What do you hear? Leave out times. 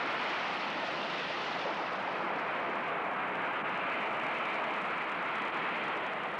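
Steady, unbroken rushing noise of a storm, wind and surging floodwater, with no change in pitch.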